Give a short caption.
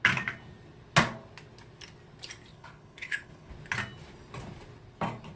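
Eggs being cracked into a glass bowl.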